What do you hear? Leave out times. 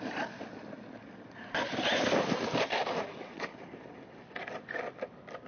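Arrma Typhon 6S BLX radio-controlled buggy on oversized monster-truck tyres driving hard across dry leaves and dirt: its brushless motor whining up and down with the throttle over the rustle and scrape of the tyres.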